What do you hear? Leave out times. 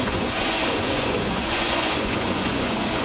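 Cessna 172's engine and propeller running steadily at low taxiing power, heard inside the cabin as a constant drone with a steady hum.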